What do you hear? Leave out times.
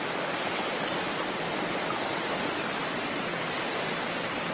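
Small creek running over rocks, a steady, even rush of water.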